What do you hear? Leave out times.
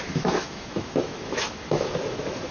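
Hands rummaging in a cardboard box: cardboard flaps and boxed items rustling and scraping, with scattered knocks.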